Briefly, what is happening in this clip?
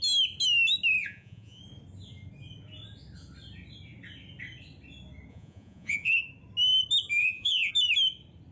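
Male oriental magpie-robin singing in four loud bouts of varied whistled phrases and rapid high trills.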